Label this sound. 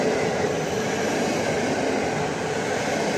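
passenger train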